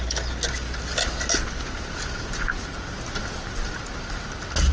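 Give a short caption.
Scattered light clicks and knocks from a hook-and-eye latch being fastened on a crawlspace access door and a person moving about.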